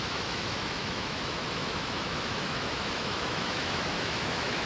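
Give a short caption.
Steady, even rushing of sea surf, with no breaks or distinct events.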